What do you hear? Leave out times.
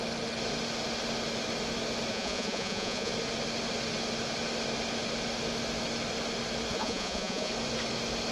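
Steady hum of a running vintage PC with its 1992 JVC JDE2042M10-1 2.5-inch hard drive spinning.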